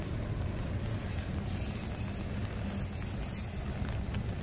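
CSX double-stack intermodal freight train rolling past, its container wagons giving a steady rumble on the rails, with rain falling.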